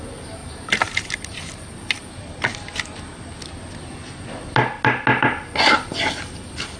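Scattered light clicks and knocks, then a quick run of four sharp knocks about five seconds in, the loudest sound.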